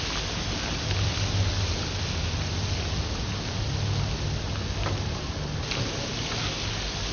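Battered mantis shrimp deep-frying in a wok of hot oil: a steady, loud sizzle.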